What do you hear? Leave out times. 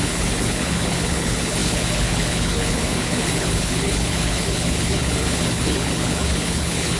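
Hot air rework station blowing a steady hiss of hot air onto a phone board's USB-C charging connector, set to an airflow of 30 at 480 °C to melt the solder and free the connector. A low steady hum runs underneath.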